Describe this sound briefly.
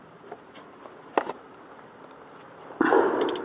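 Hand tools working on a car's rear brake caliper: a few sharp metallic clicks and small ticks.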